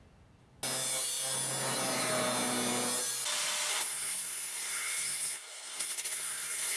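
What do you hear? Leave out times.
Steel-fabrication sounds in short cuts.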